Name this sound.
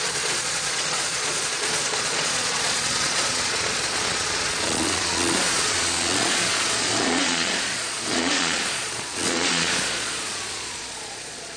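motorcycle engine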